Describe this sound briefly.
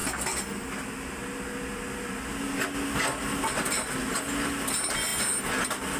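Hydraulic rock breaker on a JCB tracked excavator hammering stone in rapid, continuous blows over the excavator's diesel engine running steadily.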